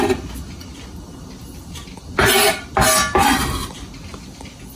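Chef's knife blade scraping across a plastic cutting board, then two sharp knocks of the knife about half a second apart a little over two seconds in.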